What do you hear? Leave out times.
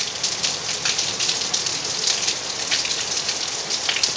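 Steady rain falling during a thunderstorm, with many separate drop hits close by.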